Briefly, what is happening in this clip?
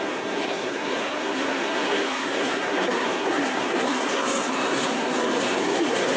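Freight cars (covered hoppers and boxcars) rolling past, steel wheels clacking over rail joints with a steady rumble and a thin wheel squeal.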